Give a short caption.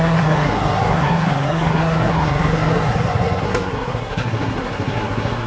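Craftsman LT2000 riding mower engine running steadily just after being started on choke with a new carburetor fitted.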